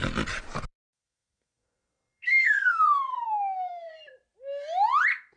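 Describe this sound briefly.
Dachshund puppies growling and yipping in play while mouthing at a person's foot.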